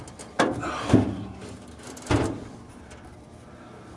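Handling noise: three short knocks of the camera and hands bumping the furnace's sheet-metal cabinet, the loudest about a second in, over a faint steady hum.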